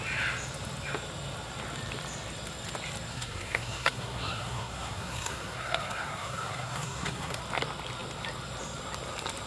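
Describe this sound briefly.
Chickens.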